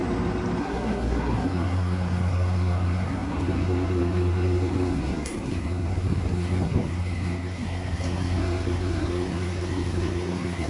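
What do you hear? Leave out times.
Tri-Rail commuter train rolling slowly past: a steady low diesel drone and wheels rumbling on the rails.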